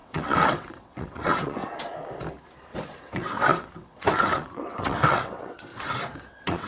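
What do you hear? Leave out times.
Adjustable hand reamer with a pilot guide being turned through steam-engine main bearings.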